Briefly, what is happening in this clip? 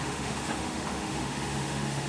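Komatsu PC75UU mini excavator's diesel engine running steadily while it works.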